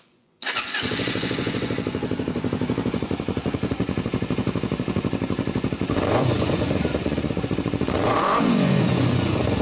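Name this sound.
motorcycle engine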